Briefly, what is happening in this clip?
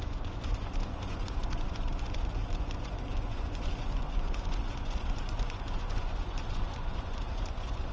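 Cabin road noise of a 2010 Toyota Camry at highway speed in rain: a steady low rumble and hiss of tyres on wet pavement, with many small raindrop ticks on the windshield.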